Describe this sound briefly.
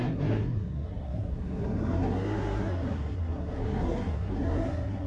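Utility ATV engine revving hard under race throttle.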